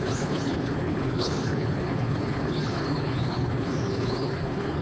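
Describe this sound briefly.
Small bird chirping.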